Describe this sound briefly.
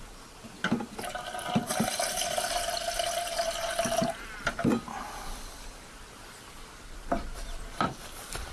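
Knocks and clinks of a metal camping kettle and stove being handled on a table.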